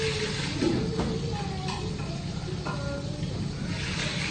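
Steady sizzling of food frying in a pan, with faint voices from a TV programme over a low hum.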